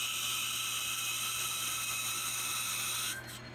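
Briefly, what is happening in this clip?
Logan 10-inch metal lathe cutting grooves in a spinning brass part.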